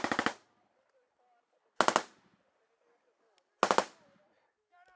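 Three short bursts of automatic gunfire, close and sharp: one at the start, one about two seconds in and one about four seconds in.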